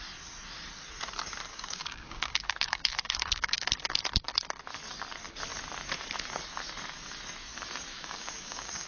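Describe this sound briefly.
Aerosol spray paint can hissing as black paint is sprayed close onto a concrete wall, in long bursts with a few brief pauses.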